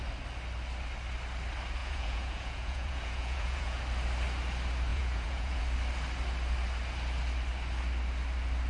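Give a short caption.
Low, steady engine drone from the LPG tanker ORKIM GAS SUCCESS passing close inshore, growing slowly louder as the ship draws nearer, over a hiss of small waves washing on shore rocks.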